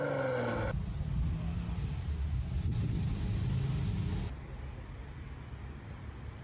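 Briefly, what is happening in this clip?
A car engine idling: a steady low rumble.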